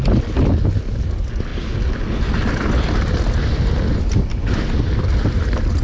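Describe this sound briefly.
Wind buffeting a helmet camera's microphone on a fast downhill mountain-bike descent, a loud steady rumble. Tyres roll over a dirt and gravel trail underneath, and the bike rattles and knocks over bumps all the way through.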